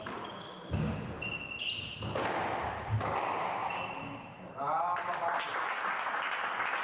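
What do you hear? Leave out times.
A squash rally.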